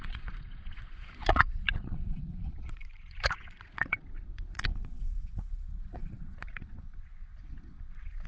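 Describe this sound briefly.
Water sloshing and gurgling around a camera in the sea.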